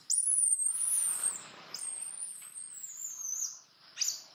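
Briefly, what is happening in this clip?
Bird calls.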